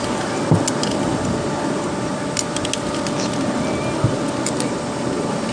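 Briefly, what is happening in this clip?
A screwdriver turning out screws and a plastic air cleaner housing being worked off a small Briggs & Stratton engine's carburetor, with scattered small metal clicks and clinks of tool, screws and bracket.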